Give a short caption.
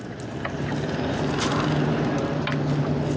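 Small boat engine running steadily.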